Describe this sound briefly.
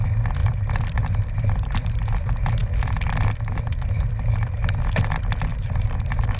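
Gravel bike rolling along a dirt-and-gravel road: a steady deep rumble of tyre noise and wind on the camera microphone, with constant small ticks and rattles from the gravel.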